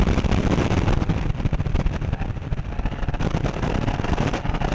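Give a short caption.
Seat Leon Copa race car at speed on track, heard from its onboard camera: engine, wind and road noise merged into a loud, distorted wash.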